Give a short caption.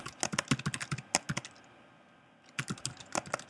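Typing on a computer keyboard in several quick runs of keystrokes with short pauses between them.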